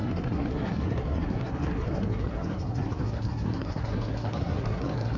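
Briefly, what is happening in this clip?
Titanium Gyro gyroplane in cruising flight, heard from its cockpit: a steady drone of engine and rotor mixed with rushing wind noise, even throughout.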